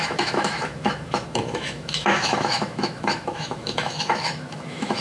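A spoon stirring a dry seasoning mix of sugar, salt, white pepper and curry powder in a small bowl, with quick irregular clinks and scrapes and one sharper tap a little past two seconds in.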